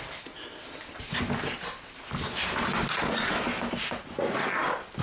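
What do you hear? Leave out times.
Hard plastic parts of a portable camp sink being handled: a moulded drying rack knocked against and slid along the sink tub's rim into its slot, giving several sharp clacks and stretches of plastic scraping.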